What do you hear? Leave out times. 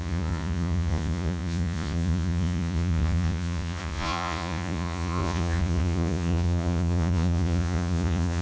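Steady rain falling on pavement under a low, continuous rumble of thunder.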